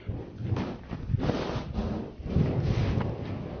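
Soft, irregular scuffing and rustling of an inflatable boat being hauled up by a grab handle on its side tube.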